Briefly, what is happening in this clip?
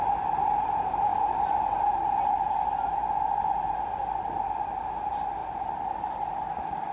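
Kawasaki-Sifang C151B metro train's electric traction motors whining, heard inside the carriage.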